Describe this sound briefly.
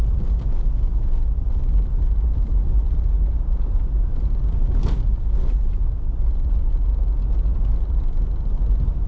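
Cabin noise of a vehicle driving slowly on a dirt forest road: a steady low rumble of engine and tyres.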